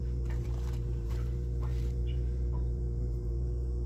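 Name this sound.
hum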